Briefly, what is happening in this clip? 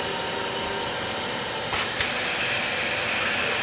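Pronto End papering machine running: a steady mechanical hum with a faint steady tone, broken by a few sharp clicks and knocks from its moving parts.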